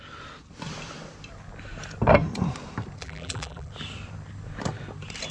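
Handling sounds at a steel pot of boiling salt water on a portable gas stove: the lid comes off and metal tongs click and scrape against the pot as mud crabs, boiled for about 16 minutes, are lifted out. A louder metallic knock with a brief ring comes about two seconds in.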